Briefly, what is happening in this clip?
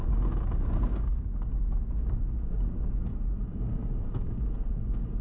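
Toyota VX 4x4 driving off-road over sandy desert tracks: a steady low rumble of engine and tyres, broken by frequent short knocks and rattles.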